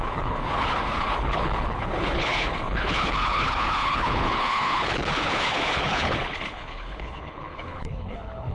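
Car tyres skidding, a loud squealing hiss lasting about six seconds, followed by quieter low road rumble.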